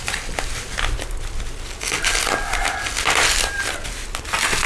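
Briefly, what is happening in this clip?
Plastic packaging crinkling and crackling in irregular rustles and snaps as it is handled and torn open.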